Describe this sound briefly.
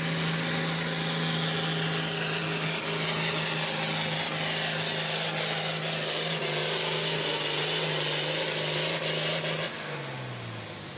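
International Harvester pulling tractor's turbocharged diesel engine running flat out under load while it drags the weight sled, with a high steady turbo whistle over the engine.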